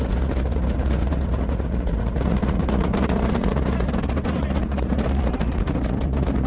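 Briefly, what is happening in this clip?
Space shuttle Atlantis climbing under its solid rocket boosters, heard from miles away as a loud, steady low rumble with crackling.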